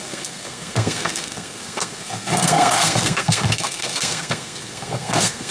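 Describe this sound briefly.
Paper wrapping over a shoebox being pulled and torn off: scattered short rustles and crinkles.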